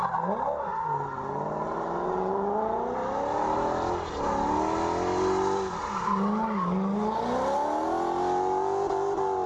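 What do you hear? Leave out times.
V8-swapped BMW E36 drifting: the V8 revs up and drops back again and again as the throttle is worked, over the screech of the rear tyres spinning and sliding on concrete.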